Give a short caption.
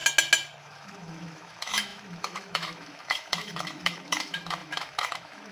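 Metal utensils clinking and scraping in a pan of thickened tamarind paste.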